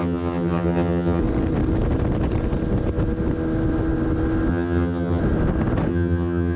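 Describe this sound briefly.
Pirogue's outboard motor running at speed: a steady drone with wind on the microphone and water rushing along the hull.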